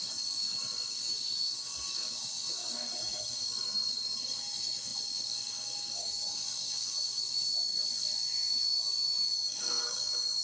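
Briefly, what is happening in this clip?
1970s Craftsman 113.226680 direct-drive table saw ripping a poplar board, a steady high-pitched whine of the blade and motor over the hiss of the cut. The hardwood loads the under-powered saw, which is having a little trouble keeping up with the feed.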